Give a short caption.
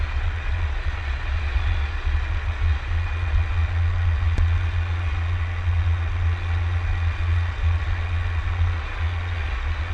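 Low, steady rumble of a Scania truck driving at parade speed, heard from a camera mounted on its cab roof.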